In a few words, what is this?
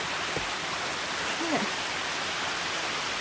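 stream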